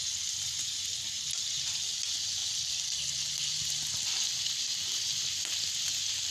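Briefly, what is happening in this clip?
Palm weevil grubs frying in hot oil in a wok.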